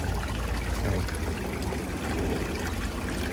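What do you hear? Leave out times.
Small stream of water running out of a cave and splashing down over rocks in a little cascade, a steady splashing flow.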